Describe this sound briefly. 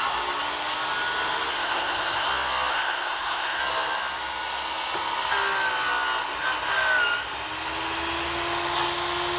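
Corded power saw cutting through a corrugated plastic septic tank riser.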